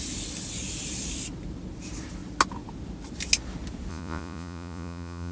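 Morphe setting spray bottle spraying a fine mist: a soft, even hiss that cuts off sharply a little under one and a half seconds in. A few faint clicks follow.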